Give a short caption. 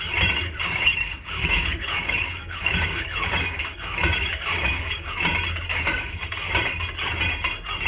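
A homemade pump drill, a steel pipe spindle with a drill chuck and a square steel crossbar on a rope, pumped up and down to bore into a wooden board.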